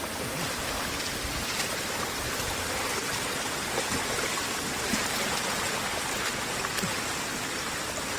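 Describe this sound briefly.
Floodwater rushing steadily as it pours over the broken edge of a road in a small cascade.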